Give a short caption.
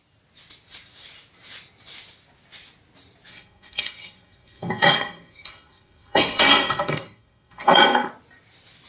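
Ceramic plates and cutlery clinking and knocking as they are handled and set into a dishwasher's coated wire rack. The clatter comes in three bouts with quiet pauses between.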